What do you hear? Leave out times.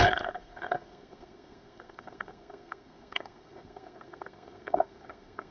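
Speargun fired underwater.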